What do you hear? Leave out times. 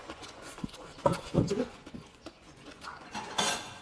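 Eating sounds: chopsticks clicking against a bowl and mouth sounds of chewing.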